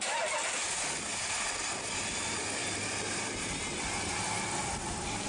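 Dodge 5.7-litre Hemi V8 engine idling steadily; the sound cuts in suddenly just after a brief silence.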